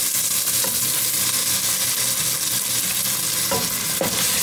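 Raw chicken pieces going into hot oil in a stainless steel pot, setting off a loud, steady sizzle that swells up as the meat lands. A wooden spoon scrapes the meat off a plate, giving a few short knocks about a second in and near the end.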